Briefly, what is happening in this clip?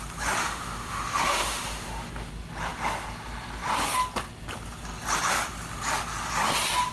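Traxxas UDR electric RC truck being driven hard on dirt.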